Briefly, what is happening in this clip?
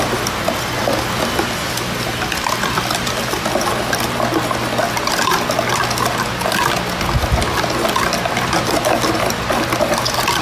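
Wire whisk beating wet cornbread batter in a stainless steel bowl: a steady, faint patter of quick small clicks and wet splashes as the wires churn the batter and tap the bowl.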